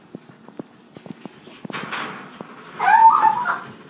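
A short, wavering squeal from the oven about three seconds in, lasting under a second, with faint clicks and taps before it.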